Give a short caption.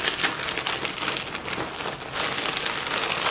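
Clear plastic packaging bag crinkling and rustling as it is handled and pulled open, in irregular bursts with a couple of sharp clicks.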